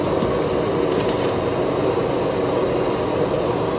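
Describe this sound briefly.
Fokker 50's turboprop engines and propellers heard from the cockpit, a steady drone.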